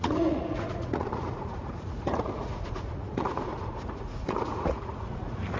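Tennis racquets striking the ball in a clay-court rally: a serve and then about six sharp pops, roughly a second apart. The crowd begins to applaud near the end as the point is won.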